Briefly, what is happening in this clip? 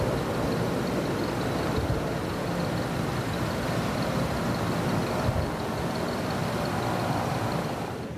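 A vehicle engine running steadily at low revs, with voices murmuring in the background.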